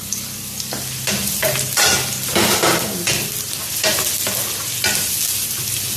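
A wooden spatula stirs and scrapes chopped onion, garlic, ginger and bay leaves around a non-stick wok in a series of strokes from about a half to four and a half seconds in. Underneath is a low, steady sizzle of the aromatics sautéing in oil.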